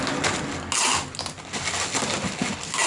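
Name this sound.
tape dispenser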